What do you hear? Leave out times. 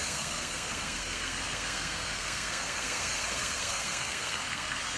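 Cars driving through a flooded road, their wheels pushing through deep water with a steady rushing splash that swells as each one passes.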